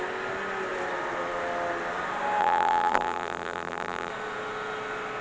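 Eureka Whirlwind LightSpeed bagless upright vacuum cleaner running, a steady motor whine whose pitch shifts a little. About two and a half seconds in it swells louder briefly and ends with a sharp click.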